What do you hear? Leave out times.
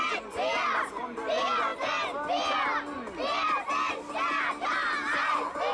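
A group of young children shouting and cheering together as a team, many high voices overlapping.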